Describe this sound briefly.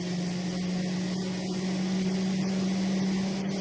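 Jet aircraft engine running steadily: an even rushing hiss with one low, steady drone note, slowly growing louder.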